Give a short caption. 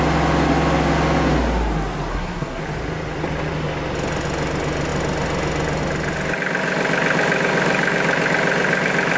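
Kubota KL30 tractor's diesel engine running steadily.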